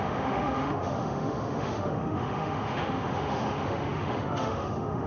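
Air-conditioned diesel railcar train running along the track, a steady rumble of engine and wheels on rail with a faint thin whine on top.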